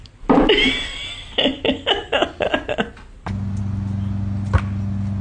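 Dog biting and chewing a slice of watermelon: a quick run of wet crunches and clicks for about three seconds, with a short high squeak near the start. It then gives way to a steady low hum with a single knock.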